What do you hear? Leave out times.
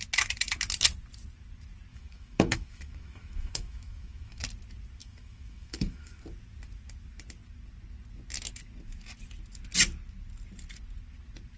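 Fingernails picking and scratching at the plastic wrap of a LOL Surprise doll ball. A quick run of crackly clicks comes first.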